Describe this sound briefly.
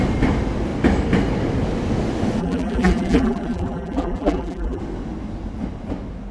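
SEPTA Silverliner IV electric multiple-unit train passing close by, its wheels clacking over rail joints in a scatter of sharp clicks.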